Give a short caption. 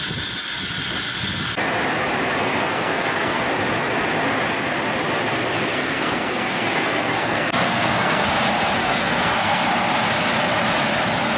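Steam escaping from the steam locomotive Flagg Coal Co. No. 75, a loud steady hiss.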